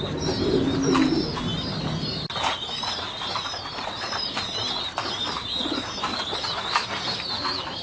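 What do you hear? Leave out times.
Pigeons in a loft.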